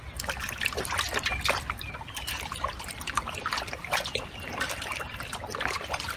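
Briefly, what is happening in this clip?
Hands washing pig ears and stomach in a metal bowl of water: splashing and trickling water with many small splashes.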